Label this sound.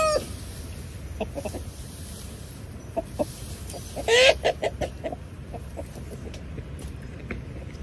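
rooster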